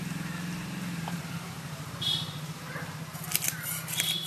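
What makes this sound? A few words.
engine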